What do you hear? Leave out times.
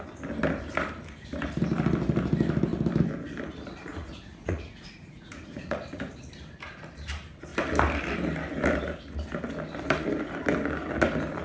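Kittens playing on a wooden floor around a cardboard scratcher toy: scattered taps, knocks and scuffles throughout.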